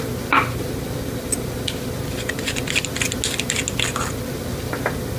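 Small clicks and taps of hand handling: an 18650 lithium-ion battery is set down on end on a wooden tabletop with one sharp click, then a flurry of light metallic ticks comes as a metal flashlight's tail cap is unscrewed.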